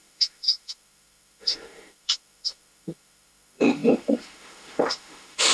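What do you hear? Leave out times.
Scattered small clicks and knocks.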